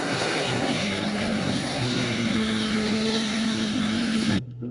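Tanker truck engine labouring under load as the truck ploughs through deep mud, with a loud wash of churning, splashing mud. The engine note dips briefly, then rises and holds, and the sound cuts off abruptly shortly before the end.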